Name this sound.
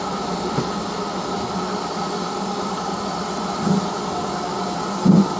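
steam locomotive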